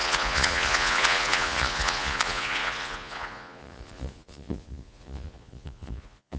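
Audience applause with dense clapping, dying away about three and a half seconds in. A few scattered low thumps follow.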